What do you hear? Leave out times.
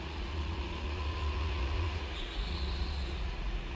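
Racing go-kart engine heard from an onboard camera.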